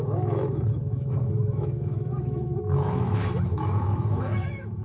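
Lions growling and snarling in a heavy, continuous rumble while facing spotted hyenas, with wavering, gliding hyena calls above it and a louder outburst a little past halfway.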